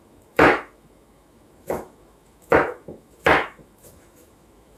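Kitchen knife roughly chopping garlic cloves on a wooden cutting board: about four sharp knocks of the blade striking the board, unevenly spaced.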